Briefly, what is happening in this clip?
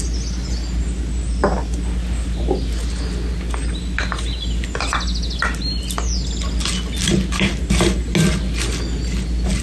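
Wooden spoon and spatula knocking and clinking against a ceramic salad bowl and a small glass bowl as dressing is spooned in and the salad is tossed and scooped onto a plate.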